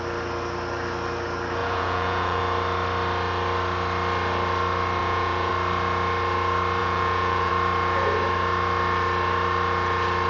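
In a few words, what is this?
hydraulic pump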